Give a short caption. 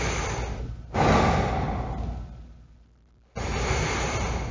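A man's slow, relaxed breathing through the mouth.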